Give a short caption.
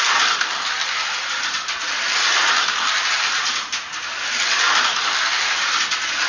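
Tyco 440-X2 HO slot car running laps on a plastic track.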